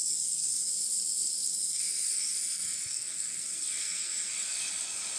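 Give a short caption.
Omelet mix of beaten egg, diced tomato and onion sizzling on a hot flat-top griddle.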